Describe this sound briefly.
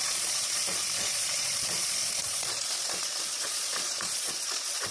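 Hot oil sizzling in a nonstick pot as chopped seasonings fry, with the clicks and scrapes of a spatula stirring them.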